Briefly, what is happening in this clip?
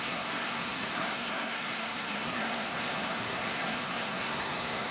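A standing steam tram locomotive venting a jet of steam sideways at track level: a loud, steady hiss that runs on without a break.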